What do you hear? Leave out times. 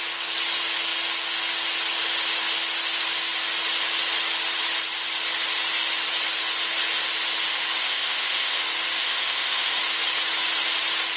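Cordless drill running a combined drill-and-tap bit through steel plate about 3.5 mm thick, cutting an M6 threaded hole, with a steady motor whine.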